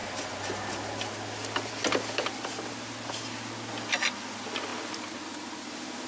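Scattered light clicks and ticks of a screwdriver and small screws against the parts of a Ford F-150 steering column as the screws are put back in. The sharpest click comes about two seconds in, and a quick pair comes about four seconds in.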